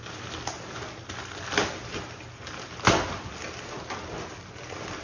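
Thick black plastic wrapping rustling and crinkling as it is handled and pulled open, with two sharp crackles about two and three seconds in, the second the loudest.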